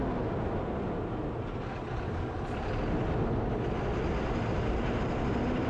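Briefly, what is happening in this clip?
A moving lorry heard from a camera mounted under its chassis by the front wheel: a loud, steady rumble of tyres on the road, engine and wind, with a low hum that rises and falls in pitch several times.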